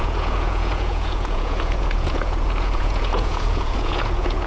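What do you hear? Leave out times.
Mountain bike rolling over a rutted dirt and gravel track: tyres crunching and the bike rattling in quick, irregular clicks over a steady low rumble of wind on the microphone.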